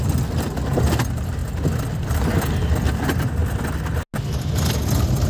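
Cabin noise of a vehicle driving slowly over a rough dirt road: a steady engine and road rumble with irregular rattling and knocking from the body over the bumps. The sound cuts out for an instant a little over three and a half seconds in.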